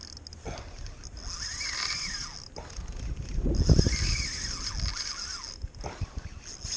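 Fishing reel whirring in four short bursts while a hooked fish is fought on a bent rod, with wind rumbling on the microphone and water slapping the boat.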